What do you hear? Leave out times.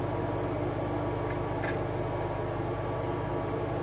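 Sanford Model MG surface grinder running under its own power: an older Craftsman 3/4 hp, 3450 RPM electric motor turning the grinding spindle through a V-belt and cast iron pulleys. It makes a steady, even hum and runs smoothly.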